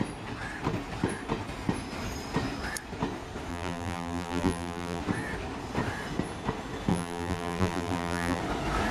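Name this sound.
diesel locomotive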